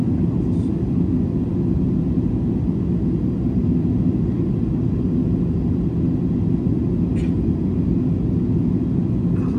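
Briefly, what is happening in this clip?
Steady cabin noise of a Boeing 737-800 in flight, heard from a seat over the wing: the CFM56 engines and the airflow as an even low rumble.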